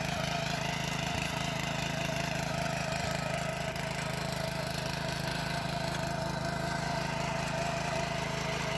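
Small single-cylinder engine of a Yavuz walk-behind tiller running steadily while it works the soil between crop rows with its disc hillers.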